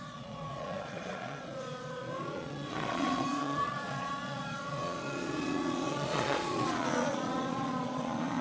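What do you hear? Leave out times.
Align T-Rex 700 radio-controlled helicopter in flight, its rotor and drivetrain whine rising and falling in pitch as it manoeuvres.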